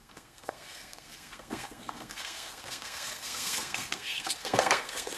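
Paper documents and a folder being handled and rustled on a desk, with a few soft clicks and the loudest rustle near the end.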